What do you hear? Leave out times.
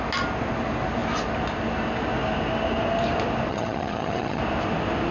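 Metal spatula clinking and scraping against a steel paste tray and cast-iron taiyaki molds.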